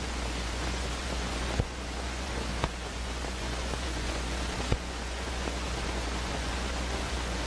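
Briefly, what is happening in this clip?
Steady hiss and low hum of an old film soundtrack, broken by a few sharp clicks at irregular intervals.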